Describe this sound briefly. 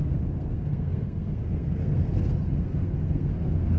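Car driving along an unpaved dirt road, heard from inside the cabin: a steady low rumble of engine and tyres on the dirt.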